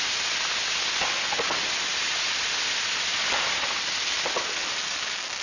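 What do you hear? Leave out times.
Fireworks: a dense crackling hiss of low spraying fireworks.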